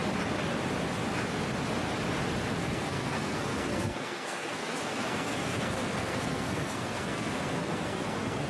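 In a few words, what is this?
ocean surf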